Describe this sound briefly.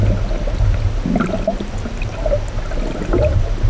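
Muffled underwater sound from a submerged camera: a low rumble of moving water with scattered gurgles and small bubbly clicks.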